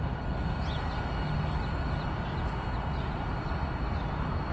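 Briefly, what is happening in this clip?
Freight train cars rolling past on the rails: a steady rumble of wheels on track, with a few faint, brief high squeals from the wheels.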